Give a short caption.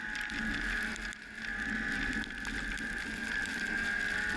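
Arctic Cat ZR500 snowmobile's two-stroke engine running under way.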